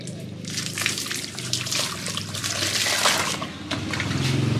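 Rinse water splashing and sloshing inside a wooden mortar as it is washed out, with irregular trickles and splashes. A low steady hum runs underneath and grows louder near the end.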